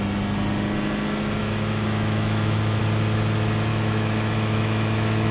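Ford Transit Connect 1.5 diesel engine held steady at about 3000 rpm, heard from inside the cab as an even, steady drone. The revs are being held to push freshly injected DPF cleaning fluid through the blocked diesel particulate filter and bring its back pressure down.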